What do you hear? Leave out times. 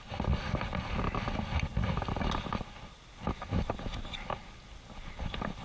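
Chef's knife trimming fat from New York strip steaks on a plastic cutting board: irregular knocks and taps of the blade and meat against the board, with handling noise of the meat.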